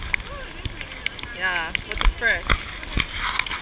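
Sharp taps, about one every half second in the second half, from heavy rain striking the GoPro camera's housing, with brief bits of voice in between.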